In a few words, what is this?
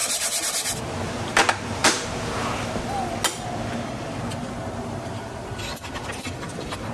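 hand sanding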